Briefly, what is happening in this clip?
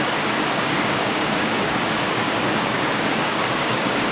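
Shallow creek running over flat rock slabs and small cascades: a steady rush of water.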